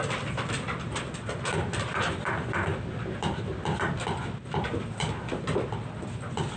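Sticky glue-and-detergent slime being stirred with a spatula in a glass bowl: irregular wet squelches and clicks, busiest about two to three seconds in.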